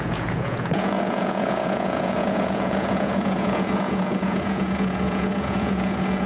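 Marching band holding a long, loud chord, the brass sustaining the notes. The sound changes abruptly about half a second in.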